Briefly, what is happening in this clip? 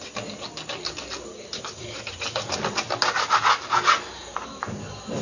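Kitchen knife sawing through a whole fish behind its head on a wooden chopping board.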